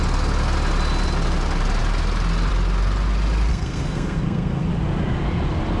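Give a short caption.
Motorbike riding along a road: steady engine and rushing road noise.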